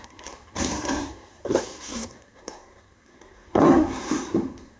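Packaging being handled: a few short rustles, then a louder thump about three and a half seconds in as something is set down on the table.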